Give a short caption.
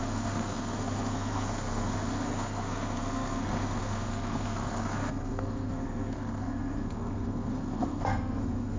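Sardines, tomato, onion and bell peppers sizzling in a nonstick wok, a steady sizzle over a steady low hum.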